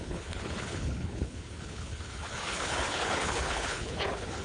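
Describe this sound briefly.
Wind buffeting the microphone of a camera carried by a skier moving downhill, with the hiss of skis sliding over packed snow.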